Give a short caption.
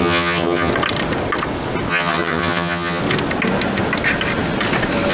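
Hot frying oil sizzling in a street-stall deep fryer, with scattered sharp clicks and crunches of metal tongs handling and stacking crispy battered fried pieces on the draining rack.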